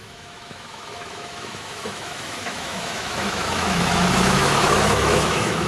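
A motor vehicle approaching on a wet road: the hiss of its tyres on the wet asphalt grows steadily louder, peaks near the end with its engine heard low underneath, then begins to ease.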